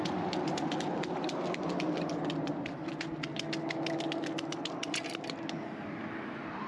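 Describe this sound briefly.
A motor vehicle passing on the highway bridge alongside.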